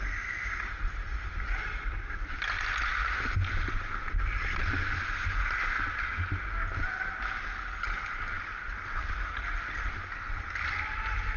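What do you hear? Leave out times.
Hockey skates scraping and gliding on rink ice in repeated strides, close up, with low wind rumble on the microphone. A few sharp knocks cut through.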